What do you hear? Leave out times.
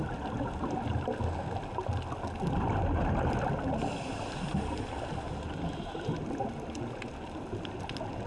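Scuba diver breathing through a regulator, heard underwater through the camera housing.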